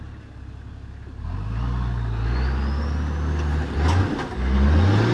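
Nissan GQ Patrol's 4.2-litre turbo diesel engine revving under load as the four-wheel drive climbs over rock ledges. It runs low at first, revs up about one and a half seconds in, dips briefly near four seconds, then climbs in pitch again before easing off.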